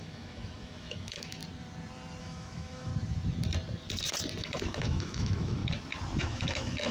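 Scattered sharp clicks and rattles, thickest in the second half, over a low rumble, with a faint steady hum underneath.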